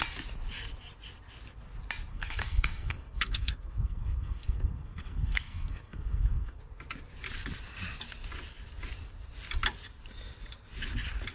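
A screwdriver clicking and scraping against the plastic electrical connector of a Range Rover L322's auxiliary heater water pump as it is pried to release it. There are scattered sharp clicks and knocks over a low rumble.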